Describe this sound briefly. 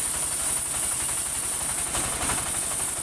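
Portable band sawmill running, its engine chugging steadily with a fast even beat.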